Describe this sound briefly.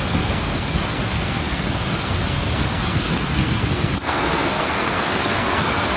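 Snowmelt-fed mountain stream rushing over rocks in a cascade: a loud, steady roar of whitewater.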